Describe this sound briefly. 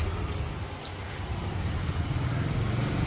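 Road traffic.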